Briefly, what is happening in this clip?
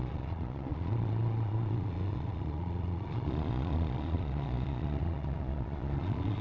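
Motorcycle engine running at a steady cruising note under a rush of wind.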